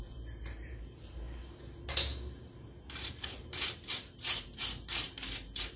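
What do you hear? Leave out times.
A spoon scraping a dry ground spice through a small mesh sieve.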